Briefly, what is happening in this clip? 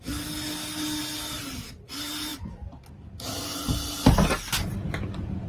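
Cordless drill driving a bolt up through a wooden furring strip into a plusnut in a van's sheet-metal ceiling. It runs in four short bursts, the whine slowing as each one stops, because the bolt won't line up with the nut.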